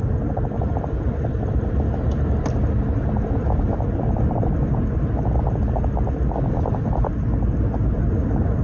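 Car cabin noise while driving slowly: a steady low rumble of engine and tyres, with light crackling and ticking running through it.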